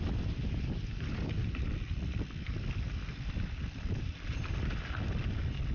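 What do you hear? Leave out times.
Wind buffeting the microphone of a camera on a mountain bike riding down a dry dirt trail, mixed with the frequent knocks and rattles of the bike and tyres over rocks and bumps. The noise eases briefly a few times.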